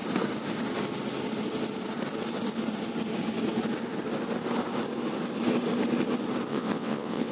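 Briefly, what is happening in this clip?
Steady running noise of a moving vehicle, engine and rolling noise heard from inside the vehicle.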